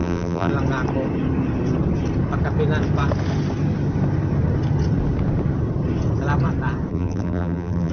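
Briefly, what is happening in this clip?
Engine and road noise heard from inside a crowded jeepney's passenger cabin, a loud steady drone.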